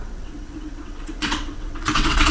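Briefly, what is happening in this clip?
Typing on a computer keyboard.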